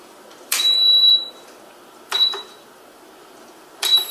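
Portable electric cooktop's control panel beeping as it is switched on and set to high heat: one longer beep about a second in, then two short beeps, each about a second and a half after the one before.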